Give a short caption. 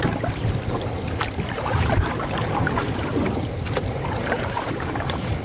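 Kayak paddling: uneven swishes and splashes of the paddle blades in the river water, with a few sharp knocks.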